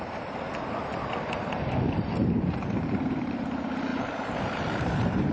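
Kawasaki Vulcan Mean Streak 1600 V-twin engine running while the motorcycle is underway, with wind buffeting the helmet microphone.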